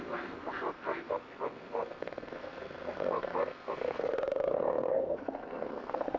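Southern elephant seals calling on a crowded breeding beach: a jumble of short overlapping calls, then a loud, rapidly pulsing call from a bull about four seconds in, and another pulsing call near the end.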